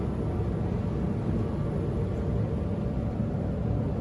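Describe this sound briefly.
Double-sided adhesive tape pasting machine running with a steady, even mechanical noise as sheets feed through on its rollers and belt.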